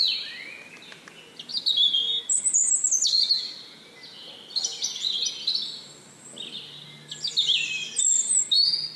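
Small birds singing: bursts of quick high chirps and falling whistled notes, in about four phrases with short pauses between.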